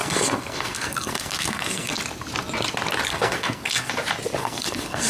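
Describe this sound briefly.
Close-miked chewing, biting and wet mouth sounds of people eating momos, mixed with crinkling of foil trays and paper.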